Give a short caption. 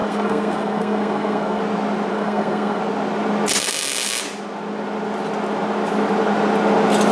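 MIG welder laying tack welds on a sheet-steel fan shroud.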